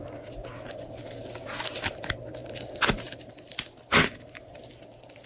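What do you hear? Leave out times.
Slime being worked and squeezed with plastic piping bags.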